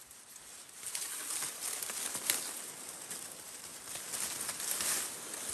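Dry cattail stalks and reeds rustling and crackling as a cattail head is worked off its stalk, with scattered clicks and one sharp click about two seconds in.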